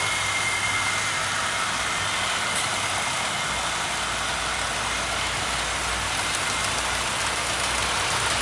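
Several 00 gauge model trains running at once on sectional track: a steady rolling hiss of metal wheels on rail and small electric motors. A low hum comes in about three and a half seconds in and grows stronger near the end.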